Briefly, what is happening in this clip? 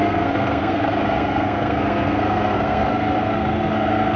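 Kawasaki Ninja RR 150 two-stroke motorcycle engine running at a steady pitch.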